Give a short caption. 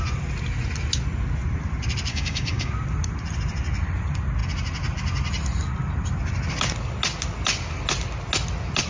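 Wood campfire crackling.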